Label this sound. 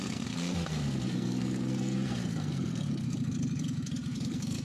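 engine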